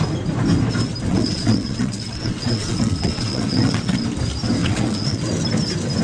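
Steady low rumble of a boat's diesel engine running, with a thin high whine wavering above it and a few light knocks.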